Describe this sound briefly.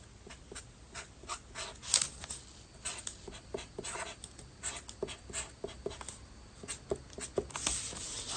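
A pen scratching on paper in many short, quick strokes: drawing or writing by hand.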